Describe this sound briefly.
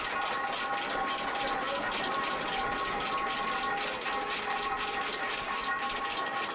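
Steam traction engines running as they drive across a grass arena, with a fast ticking and several steady high tones held throughout.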